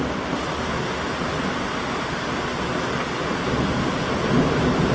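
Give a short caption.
Heavy thunderstorm downpour: a steady rush of rain.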